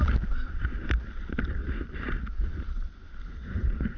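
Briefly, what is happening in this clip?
Wind buffeting a GoPro's microphone during a ski run, a constant low rumble over the hiss and scrape of skis on snow. Sharp clicks and knocks come now and then.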